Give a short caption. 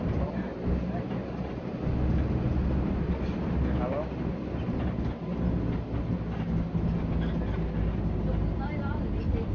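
Steady low rumble of engine and road noise heard inside the cabin of a moving coach bus. A few brief wavering higher-pitched sounds rise above it.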